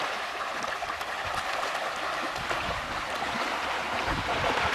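Steady, dense splashing and churning of water from a large shoal of pangas catfish feeding at the pond surface, made up of many small overlapping splashes.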